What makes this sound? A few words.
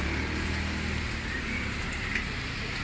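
vehicle engine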